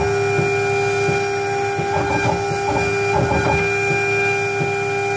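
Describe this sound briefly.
CNC 6040 router at work.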